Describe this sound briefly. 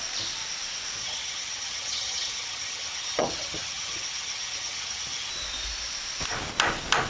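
Hammer blows on timber.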